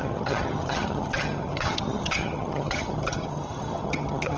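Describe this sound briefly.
Condor parang blade striking green wood: a run of irregular sharp knocks of steel on a wooden stake and stick, over a steady background noise.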